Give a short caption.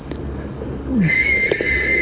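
High whistling held at one pitch.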